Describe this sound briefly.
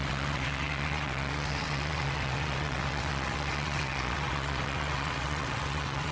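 Steady low drone of a large engine running, an even hum that holds without change.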